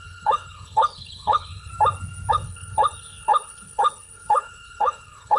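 White-breasted waterhen calls used as a lure: a short, harsh note repeated evenly about twice a second.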